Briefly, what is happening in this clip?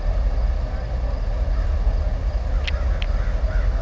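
CSX diesel locomotive rumbling steadily as it rolls slowly past at the head of a freight train.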